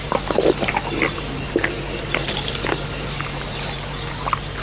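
Western lowland gorilla feeding: scattered soft snaps and crunches as it handles and chews plant food, over a faint steady high-pitched forest background.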